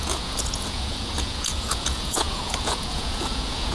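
Close-up eating sounds: a person chewing, with scattered small crunchy clicks and two sharper ones in the middle.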